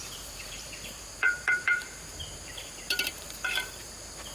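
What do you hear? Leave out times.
Stonework with mud mortar: a few sharp clinks and knocks of stone and trowel.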